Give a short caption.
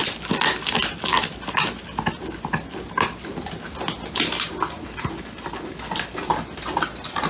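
Old English Sheepdog puppy chewing a handmade whole-quail treat.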